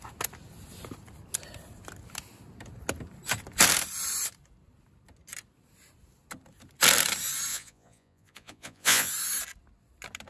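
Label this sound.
cordless drill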